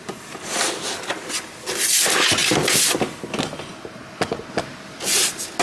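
Hands pressing and sliding on the plastic back cover of an all-in-one PC, with scattered plastic clicks and knocks as the cover is pushed down into its clips; the loudest come about two to three seconds in and again near the end.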